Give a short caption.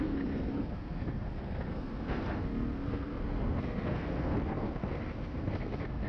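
Husqvarna trail bike engine running hard on a dirt track, the note rising and falling with the throttle.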